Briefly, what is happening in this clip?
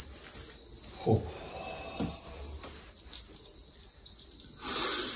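Recorded early-autumn insect chorus.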